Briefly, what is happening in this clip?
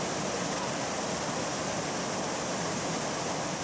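Small cascading waterfall and shallow rocky stream rushing steadily.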